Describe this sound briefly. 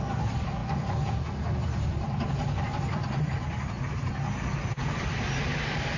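Mirage volcano show eruption.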